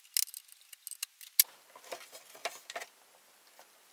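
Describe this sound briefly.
Scattered small clicks and light knocks as the plastic control knobs are pulled off an old valve wire recorder's front panel and its sheet-metal front speaker plate is taken off.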